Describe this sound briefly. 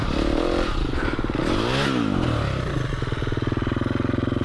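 Motocross dirt bike engine running under riding load, its revs rising and falling several times.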